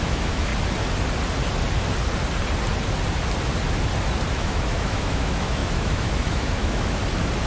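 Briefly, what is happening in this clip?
Steady heavy rain.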